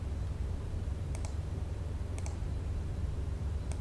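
Computer mouse clicks, twice about a second apart in the middle and once more at the end, over a steady low hum.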